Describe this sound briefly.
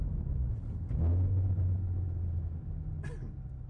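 V6 Chevrolet Camaro engine heard from inside the cabin while driving.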